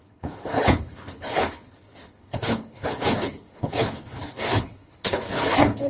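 Flat metal shovel scraping dirt and litter across the floor of a bird pen, in a run of short rasping strokes about one or two a second.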